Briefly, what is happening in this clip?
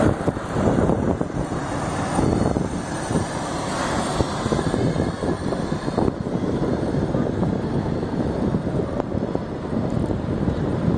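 Wind rushing over the microphone of a moving bicycle, with steady road rumble.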